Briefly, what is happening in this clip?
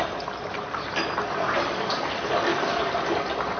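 Thick fish curry bubbling at the boil in a clay pot, a steady liquid simmer.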